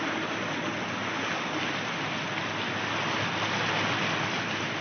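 Motorboat under way towing a tube: a steady rush of churning water from the wake, with the boat's engine humming low and even beneath it.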